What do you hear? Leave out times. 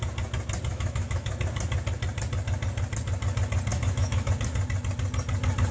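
Antique tractor's engine running steadily with a fast, even exhaust beat as the tractor is driven slowly along.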